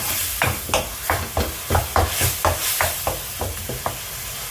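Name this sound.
frying pan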